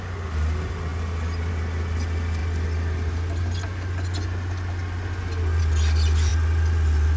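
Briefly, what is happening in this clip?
Diesel engine of a small crawler bulldozer running steadily while it works.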